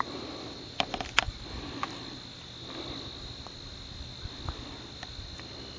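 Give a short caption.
Insects trilling steadily at a high pitch.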